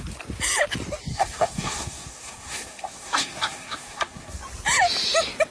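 A black leopard and a Rottweiler eating raw meat: wet chewing and licking, mixed with clusters of short high squeaks about half a second in and again near the end.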